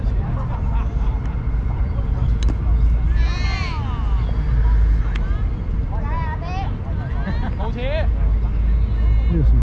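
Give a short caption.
Indistinct distant voices calling out across an open field over a steady low rumble of outdoor background noise, with a few faint knocks.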